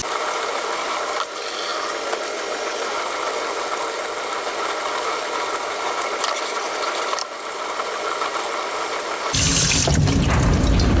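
Tap water running into a utility sink and splashing over a cast-iron motorcycle cylinder being rinsed. The stream is loud at the very start and again from about nine and a half seconds in, softer in between, with a couple of light knocks.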